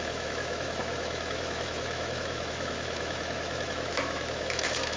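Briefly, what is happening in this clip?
Ferguson TED20 tractor's four-cylinder engine running steadily, turning a screw-cone log splitter through its PTO shaft.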